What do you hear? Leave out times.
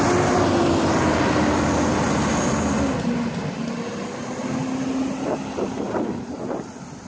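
Diesel engine of an automated side-loader garbage truck running.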